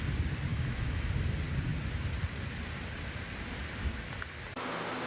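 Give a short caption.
Thunderstorm: heavy rain falling steadily.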